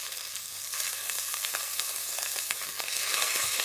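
Chunks of lamb sizzling in hot olive oil in a stainless steel pot as they are seared to brown, a steady hiss with small crackles. It grows louder about a second in and again near three seconds as more pieces go in.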